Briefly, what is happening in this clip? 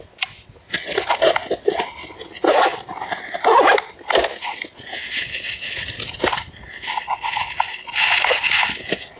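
Camera microphone rubbing and brushing against hoodie fabric.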